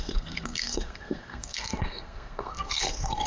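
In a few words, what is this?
chewing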